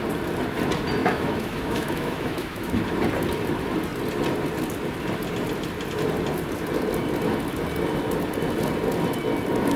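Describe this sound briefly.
Steady hiss and patter of rain falling on a wet station platform, with a steady low rumble underneath.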